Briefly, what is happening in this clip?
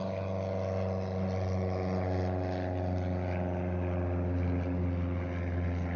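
Paramotor engine running steadily at low throttle.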